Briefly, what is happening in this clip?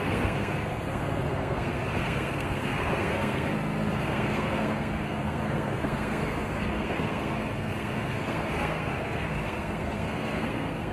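Small waves washing onto a sandy shore, with wind buffeting the microphone. A faint low steady hum sits underneath.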